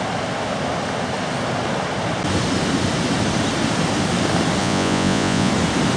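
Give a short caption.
A woodland stream rushing over rocks in a small waterfall.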